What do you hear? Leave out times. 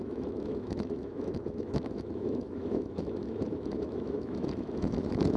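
Mountain bike riding fast on a gravel forest path, heard from a camera on the bike: a steady rumble of tyres on gravel with wind noise on the microphone and many small knocks and rattles.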